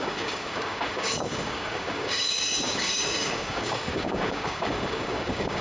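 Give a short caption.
Train running, heard from an open doorway of a carriage: the wheels click and clack over the rail joints.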